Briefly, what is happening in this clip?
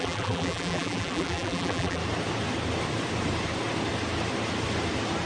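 Electric peanut shelling machine running.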